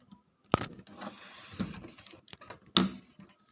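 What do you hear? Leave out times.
Cardboard box being pulled open by hand: the flaps knock and scrape in a series of sharp, irregular clicks and thumps, with rustling of the packaging inside.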